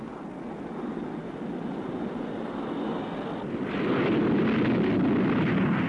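A4D Skyhawk jet engine at full power for a catapult launch: a steady rushing noise with a faint high whine, which surges much louder about three and a half seconds in and eases off near the end.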